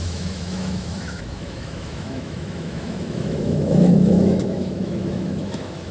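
A motor vehicle engine passes, building up, loudest about three and a half seconds in, then fading, over a steady low hum.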